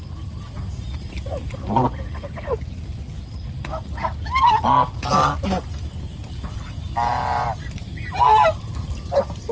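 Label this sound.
goose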